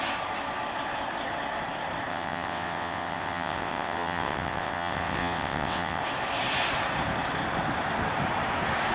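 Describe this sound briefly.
A fire engine's diesel runs louder and louder as the truck pulls away.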